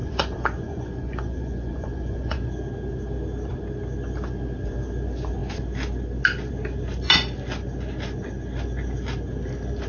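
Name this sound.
utensils on bowl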